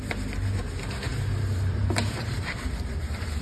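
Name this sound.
wheel brush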